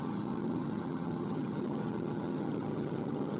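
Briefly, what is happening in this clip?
Case IH Quadtrac 620 tracked tractor's diesel engine running steadily under load, pulling a Horsch Tiger 8 MT disc cultivator through stubble.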